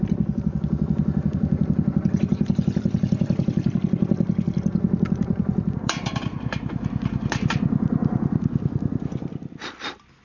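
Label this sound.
engine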